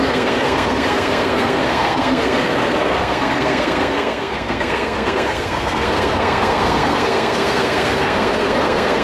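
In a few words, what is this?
train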